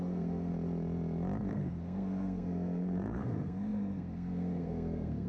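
Sport quad bike (ATV) engine running steadily on the move, its revs briefly dipping and rising a few times.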